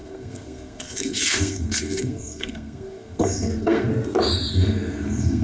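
Cast-iron Singer sewing machine head being tipped back on its hinges to expose the underside: several sharp knocks and clicks of metal and wood as it is handled, the strongest about a second in and around three and a half seconds in.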